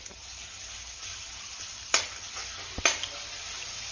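Fresh garlic, green chilli and coriander paste sizzling in hot mustard oil in a kadhai while being stirred, with a steel spoon knocking twice against the pan about a second apart.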